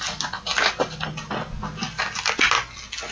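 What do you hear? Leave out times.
Packing tape and cardboard of a heavily taped shipping box being picked at, scraped and torn by hand: irregular crackling and scratching.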